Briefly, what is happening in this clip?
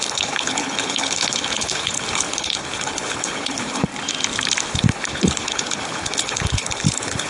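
Underwater coral-reef crackle: a dense, irregular patter of sharp clicks of the kind snapping shrimp make.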